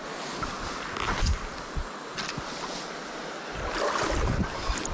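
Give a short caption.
Water sloshing around hands and legs as a small bass is let go in a shallow river, with gusts of wind rumbling on the microphone.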